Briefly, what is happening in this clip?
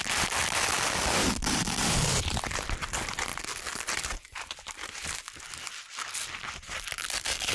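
Hook-and-loop (Velcro) tape being slowly peeled apart, a long, dense crackling rip repeated pull after pull.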